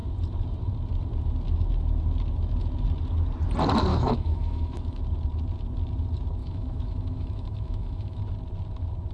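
A car's engine and tyre rumble on a wet road, heard from inside the cabin: a steady low drone, with a short hissing burst about three and a half seconds in.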